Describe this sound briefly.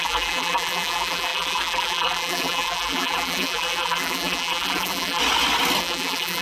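Electric hand mixer running with its beaters whisking a runny sponge-cake batter of eggs, sugar and oil in a bowl.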